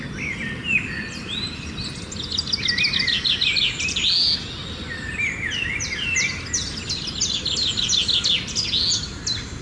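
Birds singing, several overlapping calls of quick chirps and rapid trills, over a steady low background rumble.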